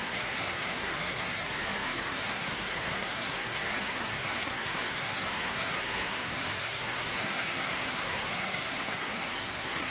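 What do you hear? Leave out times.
A river in monsoon flood, its muddy brown water rushing past with a steady, even noise.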